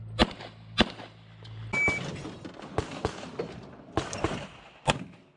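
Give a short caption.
Semi-automatic pistol shots from a 1911-style pistol on an IPSC course of fire, loaded to Major power factor. The shots come mostly in quick pairs, with short pauses between strings as the shooter moves between positions.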